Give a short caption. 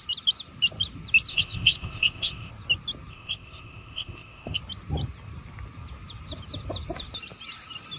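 Baby chicks peeping: a rapid run of short, high cheeps.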